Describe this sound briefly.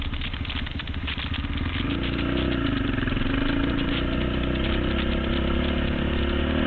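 Dirt bike engine running while riding a gravel trail, its pitch rising and falling as the throttle opens and closes.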